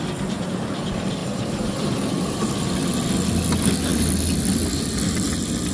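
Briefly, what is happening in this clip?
Miniature 7¼-inch-gauge train with a wedge plow car rolling along the track, a steady rumble that builds and fades.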